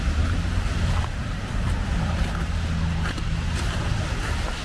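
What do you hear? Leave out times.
Steady rain with the constant low rumble and hiss of traffic on wet roads.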